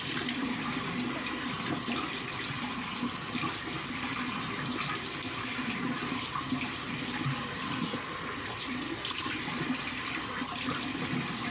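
Sink tap running steadily, turned all the way up with the hot water left running until it warms.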